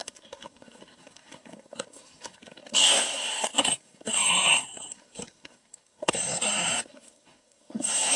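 Cordless drill-driver running in four short bursts of about a second each, driving screws into the headlight surround panel, after a few light handling clicks.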